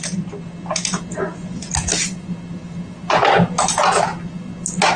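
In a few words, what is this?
computer keyboard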